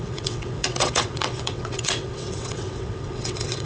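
A lens being fitted and twisted onto a mirrorless camera's mount, held in a metal cage: a handful of short sharp clicks from about a second in, the sharpest about two seconds in, then a few faint ticks near the end.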